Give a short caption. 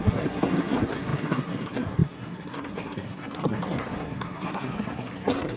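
Water lapping and splashing against the hull of a small wooden sailing dinghy under way, with irregular slaps of the chop, a few louder ones scattered through.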